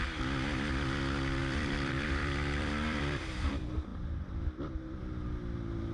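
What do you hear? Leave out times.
A racing ATV's engine run hard on a muddy trail, its pitch climbing and falling again and again with throttle and gear changes.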